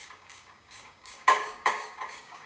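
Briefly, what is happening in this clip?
Hand tools clicking and clinking against metal engine parts in three bursts of quick clicks.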